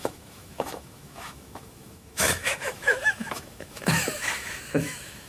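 Short gasps and strained breaths from a person, with a few light clicks near the start and two sharper breaths near the end.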